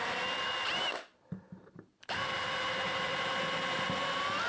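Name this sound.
cordless drill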